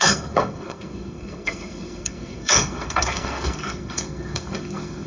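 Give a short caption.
A spoon clinking and knocking against a pot and a plate as rice is dished out: a few light clinks.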